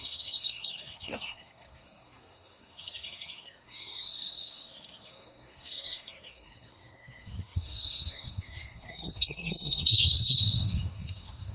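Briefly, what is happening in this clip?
Garden songbirds singing.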